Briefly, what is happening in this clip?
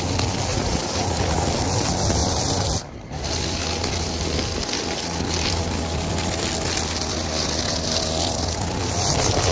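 String trimmer running and cutting grass along a curb edge, heard in short stretches that cut off abruptly several times, with the pitch changing from one stretch to the next.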